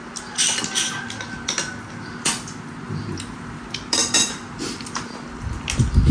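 Small snail shells clicking and tapping against a plate as they are picked up by hand, with slurps of snail meat being sucked out of the shells.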